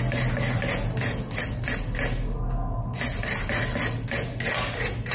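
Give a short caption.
Toothbrush scrubbing a laptop motherboard.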